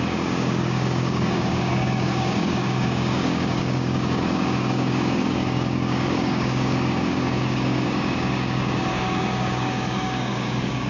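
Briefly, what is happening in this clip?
Massey Ferguson 1736 compact tractor's diesel engine running steadily under load, driving a front-mounted MF1410 two-stage snow blower as it throws snow.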